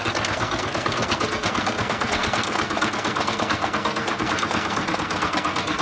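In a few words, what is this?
diesel engine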